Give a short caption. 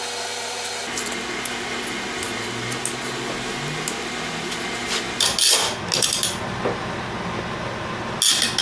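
Light clicks and knocks as a small wooden box is handled on a workbench.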